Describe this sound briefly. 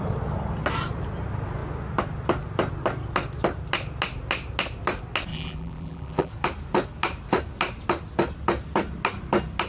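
Cleaver mincing raw fish flesh on a round wooden chopping block.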